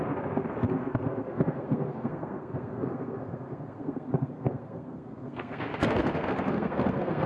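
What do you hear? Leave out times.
Thunderstorm: thunder rumbling over steady rain.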